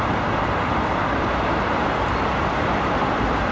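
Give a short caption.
Two converted diesel railbuses running together as a work train through a yard.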